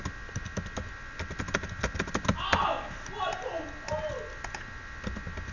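Computer keyboard being typed on: a quick, irregular run of key clicks throughout.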